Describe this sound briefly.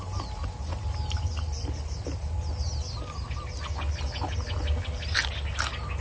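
Small birds chirping repeatedly over a low steady rumble.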